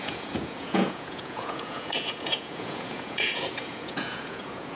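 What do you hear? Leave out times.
Scattered clinks and clicks of cutlery on plates at a table.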